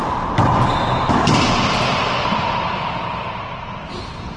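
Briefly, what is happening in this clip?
A racquetball rally: sharp smacks of racquets striking the ball and the ball hitting the court walls, each ringing on in the enclosed court's echo.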